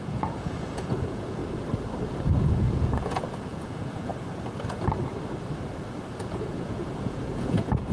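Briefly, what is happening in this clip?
Irregular clicks and a few short low thumps as the ignition of a 2012 Chevrolet Impala is tried with a jump box attached. The engine does not start or run, a no-start fault.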